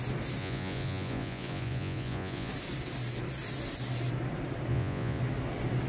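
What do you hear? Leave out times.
Paint spray gun hissing steadily as yellow paint is sprayed onto hanging parts.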